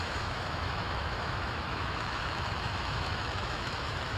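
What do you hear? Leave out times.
RS-25 liquid-hydrogen/liquid-oxygen rocket engine firing at steady thrust during a long-duration hot-fire test: a dense, unbroken rushing noise with a strong low rumble and no change in pitch or level.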